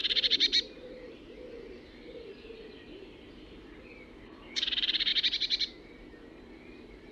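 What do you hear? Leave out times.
Eurasian blue tit singing.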